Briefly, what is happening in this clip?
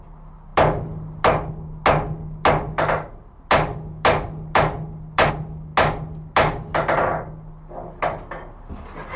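Hand hammer striking a red-hot billet on the anvil during a forge weld of rasp steel, high-carbon wagon tire and wrought iron.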